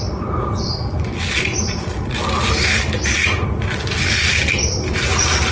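Full hollow ground Japanese straight razor scraping through lather and stubble in a series of short strokes.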